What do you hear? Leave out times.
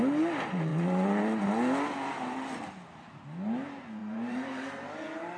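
Porsche 911 rally cars' flat-six engines accelerating hard, the pitch sweeping up and dropping back at each gear change.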